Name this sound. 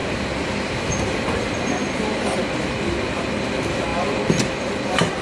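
workshop noise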